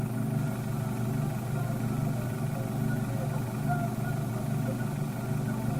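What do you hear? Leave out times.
A car engine idling, a faint, steady low hum.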